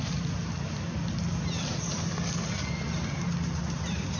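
Steady low engine hum, with faint short high chirps now and then.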